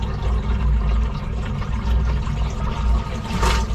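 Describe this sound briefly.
Water splashing and sloshing inside a front-loading washing machine's drum, heard from within the drum, with many small splashes.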